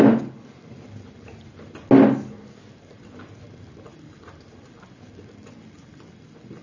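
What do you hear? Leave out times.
Light clicking and tapping as tableware and a glass bottle are handled.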